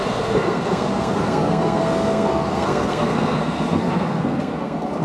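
A JR East E233 series electric train passes close by over a level crossing, its wheels clattering on the rails. The noise is loud and steady, then eases slightly near the end as the train clears the crossing.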